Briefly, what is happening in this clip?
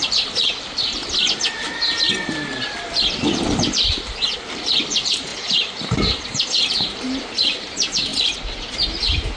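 Small birds chirping: many short, high chirps in quick succession.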